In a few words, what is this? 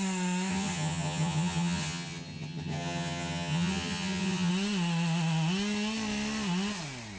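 chainsaw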